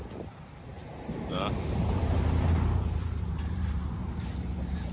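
A steady low engine hum, typical of a vehicle idling, swells in about one and a half seconds in and then holds even.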